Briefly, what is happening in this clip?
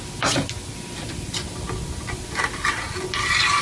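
A metal spoon stirring sugar into warm milk in a stainless steel saucepan.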